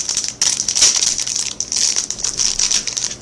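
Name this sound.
card pack wrapper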